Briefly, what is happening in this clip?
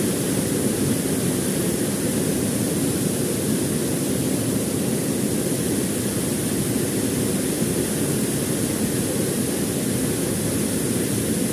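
Steady rush of a waterfall pouring into its pool.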